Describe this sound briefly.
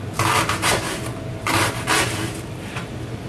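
Kitchen knife slicing through a red onion onto a plastic cutting board.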